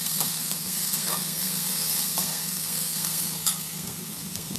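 Sliced onions, carrots and green chillies sizzling and frying in coconut oil in a metal kadai while a metal ladle stirs them. There are small clicks and scrapes of the ladle against the pan, and one sharper knock about three and a half seconds in.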